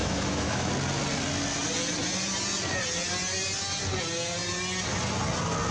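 Quad bikes and motorcycles riding past one after another, their engines running together, with a few engine notes rising as riders accelerate between about three and five seconds in.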